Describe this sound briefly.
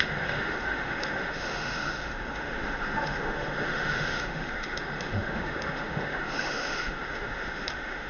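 Scuba divers breathing through their regulators underwater.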